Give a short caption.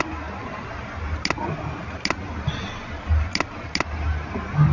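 Computer mouse clicking.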